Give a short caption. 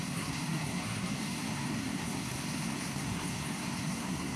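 Medical helicopter sitting on the ground with its turbine engine running: a steady, even engine noise with a faint high whine.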